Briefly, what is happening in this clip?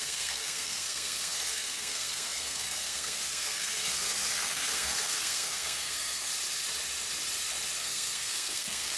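Kitchen tap running steadily into a stainless steel sink: an even hiss of falling water with splashing as an African grey parrot bathes in the stream.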